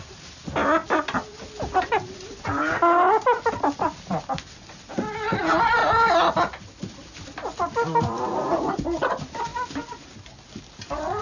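Several hens clucking and squawking in repeated bursts while they feed on a pan of treats, their calls wavering up and down, with short clicks among them.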